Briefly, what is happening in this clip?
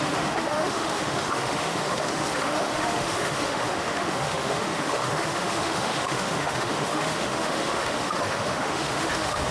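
Steady, unbroken rushing noise, even like running water.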